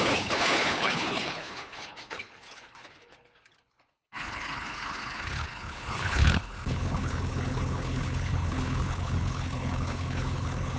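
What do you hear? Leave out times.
Engine sounds over a toy construction scene: an engine running and revving up, a short crash-like burst that fades away.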